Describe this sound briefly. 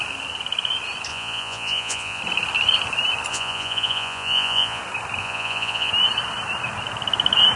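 A night chorus of frogs and crickets.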